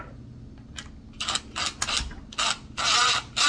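Power drill driving a screw into the plastic chassis of a Traxxas Slash RC truck until it is tight. The sound comes as a run of short bursts, two or three a second, starting about a second in and growing louder toward the end.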